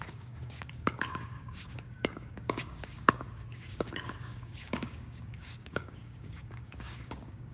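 Pickleball rally: paddles hitting a hard plastic pickleball back and forth, sharp pops roughly a second apart, about seven in all, stopping about six seconds in.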